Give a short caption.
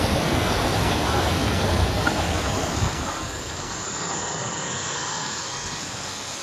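Tall mountain waterfall cascading down a rock face into a pool: a steady, dense rushing of falling water, its tone shifting a couple of times.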